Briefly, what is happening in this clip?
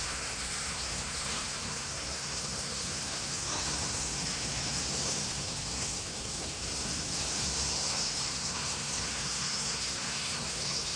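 Portable battery-powered sprayer running steadily, its pump humming under the continuous hiss of a fine water jet spraying across solar panels.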